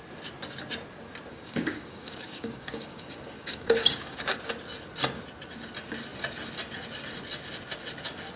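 Small clicks, knocks and rubbing of hands handling the wiring and parts inside an opened fog machine being put back together. The sharpest clicks come about three and a half and four and a half seconds in.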